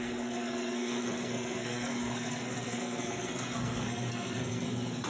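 A small motor running steadily, a constant low hum with a hiss over it, with a short knock just after the start.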